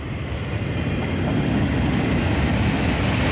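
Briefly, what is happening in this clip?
A slow-moving freight train's tank cars and autorack cars rolling past, their steel wheels running on the rails. The noise swells and eases as the cars go by.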